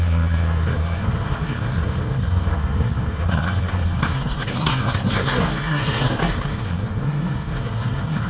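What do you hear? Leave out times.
Excavator's heavy diesel engine running steadily during demolition.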